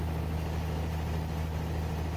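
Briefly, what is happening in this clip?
Sawmill machinery running with a steady low drone.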